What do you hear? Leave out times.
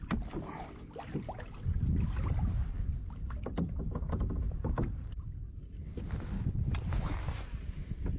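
Plastic fishing kayak moving through the water, water washing and lapping along the hull.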